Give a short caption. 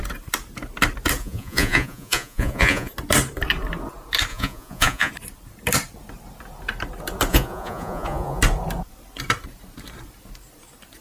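Lego Technic plastic parts being pressed together by hand: a run of sharp clicks and snaps as pins and axles seat into beams.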